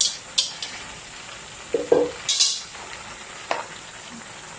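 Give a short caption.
Metal ladle stirring chopped jackfruit in a metal wok.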